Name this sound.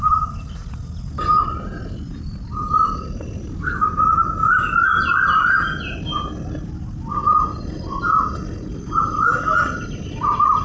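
house sparrow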